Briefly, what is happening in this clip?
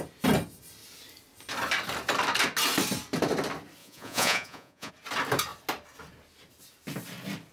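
Metal pipes, rods and old golf club shafts clanking and clinking together as they are rummaged through and pulled out of a pile of scrap metal, in irregular spells of clatter.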